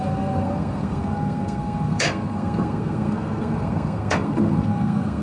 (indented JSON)
{
  "title": "2HHF+2F الوردة، Bahreïn - Extracteur de Pétrole Schlumberger",
  "date": "2021-05-31 15:30:00",
  "description": "Dans le désert du bargain en direction du \"Three of Life\" le paysage de champ pétrolifère voit défiler une succession d'extracteurs. ici le \"Schlumberger\".",
  "latitude": "26.03",
  "longitude": "50.57",
  "altitude": "33",
  "timezone": "Asia/Bahrain"
}